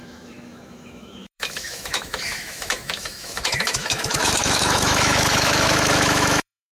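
A faint steady hum, then after a hard cut an engine starting: a run of sharp clicks and sputters that builds over about two seconds into a loud, steady run, which cuts off suddenly near the end.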